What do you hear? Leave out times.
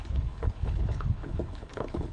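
Irregular sharp taps and knocks as mackerel on a string of feathers are reeled in and swung up over a harbour wall.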